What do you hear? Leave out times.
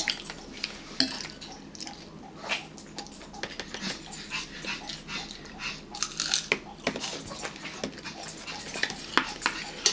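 Close-up eating sounds: crisp crunches and chewing of raw celery sticks spread with peanut butter, with scattered sharp clicks of a utensil being handled.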